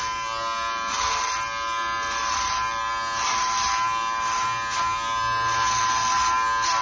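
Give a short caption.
Brio Beardscape beard trimmer running with no guard, a steady electric buzz with many short crackles as its blade cuts through beard hair under the chin and along the neck.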